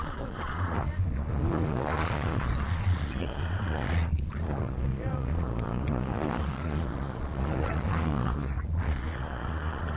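Steady wind rush and low buffeting on a handheld action camera's microphone, from the airflow of a tandem paraglider in flight.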